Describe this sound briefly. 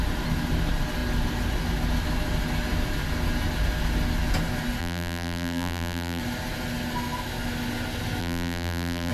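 Slab-Zilla log sawmill machinery running steadily, heard from inside the operator's cab.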